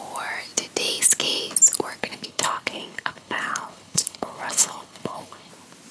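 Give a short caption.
A woman whispering close into a microphone, with many small sharp clicks between the words.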